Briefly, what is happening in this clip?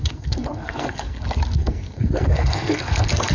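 A wet nylon gill net being pulled in and handled over the side of a wooden outrigger boat.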